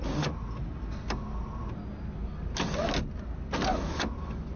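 Honda Civic's electric sunroof mechanism running in several short spurts, each about half a second long, while the glass is worked open and shut, with a low steady hum underneath.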